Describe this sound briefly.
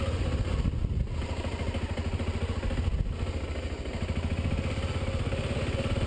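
BMW F650GS motorcycle engine running steadily while riding a rough dirt track, heard from an on-bike camera.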